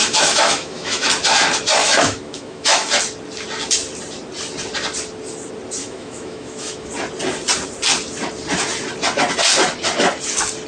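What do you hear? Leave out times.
Cats and kittens moving about and playing on a carpeted floor and around a plastic track-ball toy: irregular short rustles, scuffs and clicks. A faint steady hum runs underneath.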